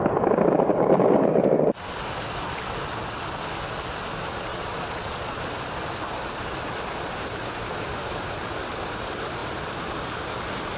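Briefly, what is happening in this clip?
Three sounds, split by abrupt cuts. First, outdoor street ambience with a few sharp clicks.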